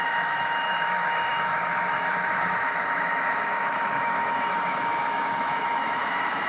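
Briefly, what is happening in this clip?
H0-scale model train, a Roco ST44 diesel locomotive with Rivarossi double-deck coaches, running on the layout track. There is a steady high whine from the locomotive's drive over a continuous rolling noise from the wheels on the rails.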